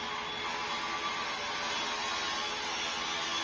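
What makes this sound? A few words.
power tool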